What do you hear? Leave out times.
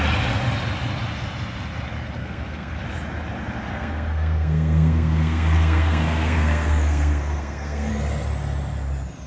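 Heavy diesel trucks on the road: a Kenworth T800H pulling a trailer drives past.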